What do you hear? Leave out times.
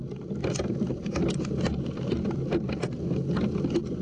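Hail and rain pelting a GoPro and the wooden deck around it: a loud, steady rumbling wash with many sharp clicks of hailstones striking.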